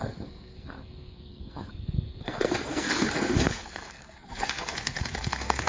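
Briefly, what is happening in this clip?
Flat-coated retriever wading and splashing through shallow lake water.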